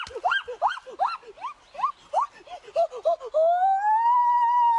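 A large white chicken squawking in alarm as it is gripped by hand: a run of short rising squawks, about three a second, then one long drawn-out screech from about three and a half seconds in.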